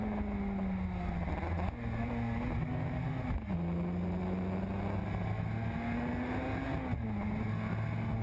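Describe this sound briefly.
Suzuki RG500's two-stroke square-four engine at racing speed.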